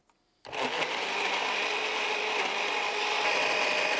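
Electric countertop blender switched on about a second in and running with a steady whine, blending a thick batter of cheddar, eggs, cream and torn bread until smooth.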